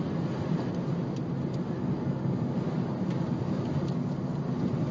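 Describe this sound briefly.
Steady low rumble of a car driving, heard from inside the cabin.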